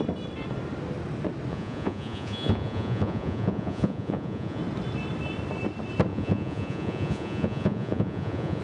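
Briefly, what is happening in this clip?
Aerial fireworks bursting at a distance: many sharp bangs and pops over a steady din of city traffic and crowd. A few held high tones sound now and then.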